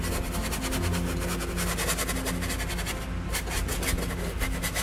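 Nearly dry flat brush scrubbing acrylic paint onto a canvas in quick, repeated back-and-forth strokes: scumbling.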